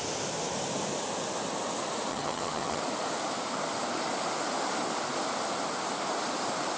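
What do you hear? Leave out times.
River rapids rushing over boulders.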